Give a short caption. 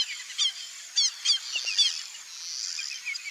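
Wetland birds calling: a chorus of high, quick whistled notes.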